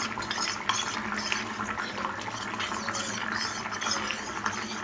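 Steel spoon stirring a thin flour-and-water slurry (atta ghol) in a stainless steel bowl, with quick, irregular clinks and scrapes of metal on metal.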